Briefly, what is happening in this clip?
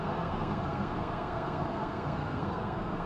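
Steady engine drone and tyre-on-road noise heard inside a semi-truck's cab cruising at highway speed.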